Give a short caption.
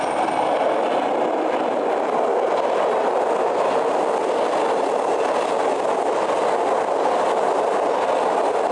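Freight train of boxcars rolling past close by.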